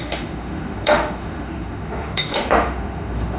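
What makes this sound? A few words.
fork and bowl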